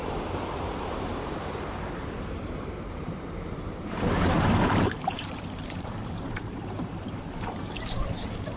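River water rushing and trickling over rocks and small cascades, steady at first. About three and a half seconds in there is a louder noisy burst, followed by scattered clicks and crackles.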